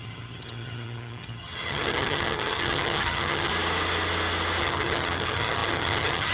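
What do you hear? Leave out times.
Husqvarna T542i battery-powered top-handle chainsaw cutting into a poplar trunk.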